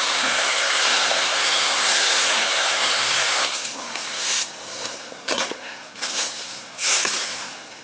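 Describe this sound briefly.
A large sheet of EPDM rubber roofing dragged across OSB roof decking.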